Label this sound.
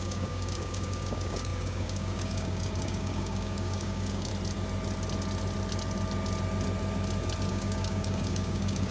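boat engine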